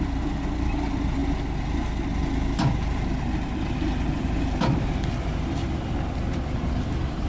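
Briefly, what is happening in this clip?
Old crane tow truck's diesel engine running steadily at low speed while it tows a combine harvester, with four sharp knocks.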